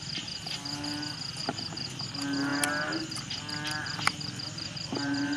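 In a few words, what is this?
dog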